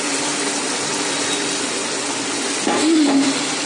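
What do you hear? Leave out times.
Butterscotch syrup sizzling in a steady hiss as it is poured over popcorn in a hot kadai, slowly dying down.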